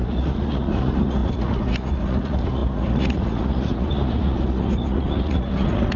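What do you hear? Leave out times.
Steady road noise inside a moving car at speed: a low engine and tyre rumble with a faint hum, and a few small clicks and rattles.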